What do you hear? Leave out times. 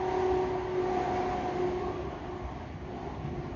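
Class 334 Alstom Juniper electric multiple unit running at speed, heard from inside the carriage: a steady rumble of wheels on the rails.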